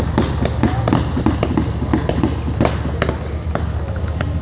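Fireworks display: aerial shells bursting and crackling in a quick, irregular series of sharp bangs and pops, several a second.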